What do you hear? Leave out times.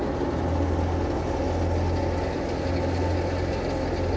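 Belt-driven wheat thresher and its engine running steadily under load: a continuous low mechanical drone with a regular throb underneath.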